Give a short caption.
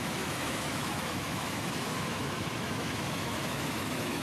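Many motorcycle engines running together as a procession of bikes rides slowly past, blending into a steady mixed engine noise with no single bike standing out.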